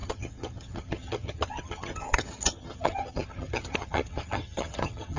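Close-miked eating sounds as a chili-oil-dressed steamed bun is bitten and chewed: a quick, uneven string of small wet clicks and lip smacks, over a steady low hum.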